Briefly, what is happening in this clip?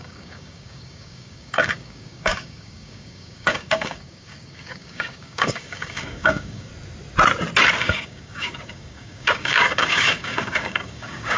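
Wood and bamboo being worked with hand tools: irregular sharp knocks and cracks, one or two at a time.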